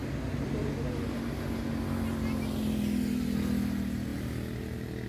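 Motorcycle engine running on the road, its note swelling and rising slightly in the middle before easing off.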